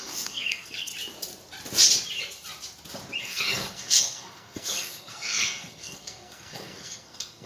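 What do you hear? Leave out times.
A pug nosing and mouthing a plastic football across a tiled floor and a shaggy mat: irregular scuffs, rustles and knocks of the ball.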